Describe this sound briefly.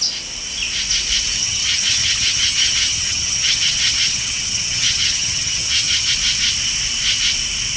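Outdoor ambience of insects and birds: a steady high insect whine with short chirps.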